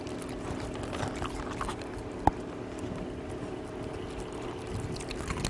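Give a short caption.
Young Jindo dogs eating boiled pork from a hand: wet smacking and chewing in short clusters, over a steady low hum.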